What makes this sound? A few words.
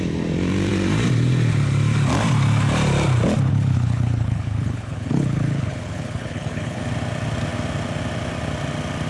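dirt bike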